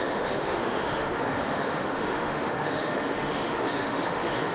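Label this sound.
jet airliner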